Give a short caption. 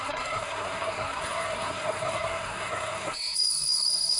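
Simulated stovetop kettle heating on the hob.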